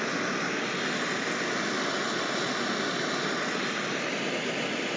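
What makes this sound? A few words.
camp stove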